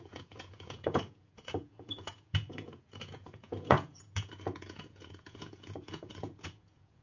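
Wooden rolling pin rolling out a disc of bun dough on a hard countertop: a quick, irregular run of clacks and taps as the pin rolls and knocks on the counter, the loudest a little after three and a half seconds in.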